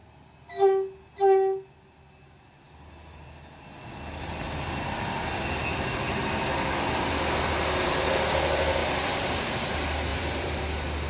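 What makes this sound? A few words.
train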